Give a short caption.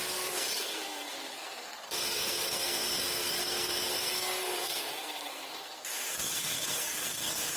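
A 14-inch dry-cut metal chop saw spins up to a steady whine and cuts through the thick steel shifter lever, the blade grating in the steel.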